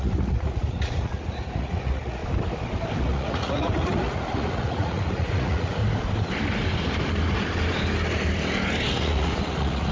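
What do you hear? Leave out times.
Street traffic: cars and taxis passing on a town road.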